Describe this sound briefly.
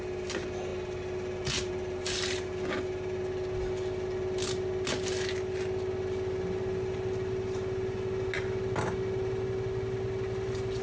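Kitchen knife cutting vegetables on a cutting board.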